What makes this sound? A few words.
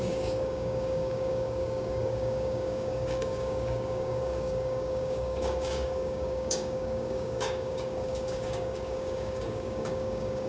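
welder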